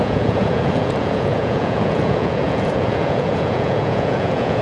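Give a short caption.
Kansas City Southern freight cars rolling across a steel girder railroad bridge: a steady, loud rumble of wheels on rail with no breaks, and a few faint high ticks.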